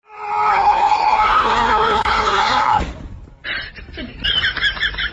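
A husky's long, loud, steady howl lasting nearly three seconds and dropping off sharply at the end. It is followed by a shorter, quicker wavering sound.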